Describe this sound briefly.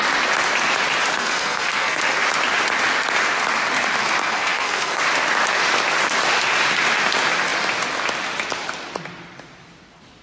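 Audience applauding, with many sharp individual claps standing out close by.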